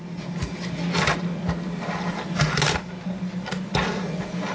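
Fingerboard (finger skateboard) popped and flipped by hand for a hardflip: sharp clicks and short clatters of the small deck and wheels hitting a hard surface, with a cluster about a second in and a louder one near the three-second mark.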